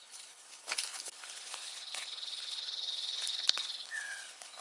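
A high, rapid buzzing trill, like an insect's, swells for about two and a half seconds and then stops, followed by a short falling chirp. Light taps and rustles are scattered throughout.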